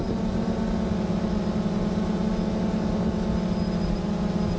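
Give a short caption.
Drone motors and propellers buzzing steadily in flight.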